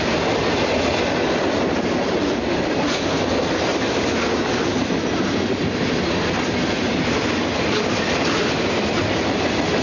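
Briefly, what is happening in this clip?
Mixed freight train's covered hopper and tank cars rolling past close by: a loud, steady rumble of steel wheels on the rails.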